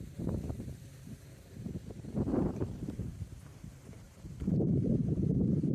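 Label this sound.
wind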